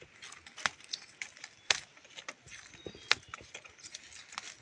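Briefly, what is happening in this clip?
Footsteps through dry forest leaf litter: irregular crackles and snaps of leaves and twigs underfoot, faint.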